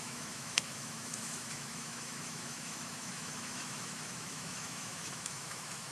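Steady outdoor background hiss, with one sharp click a little under half a second in and a few faint ticks later.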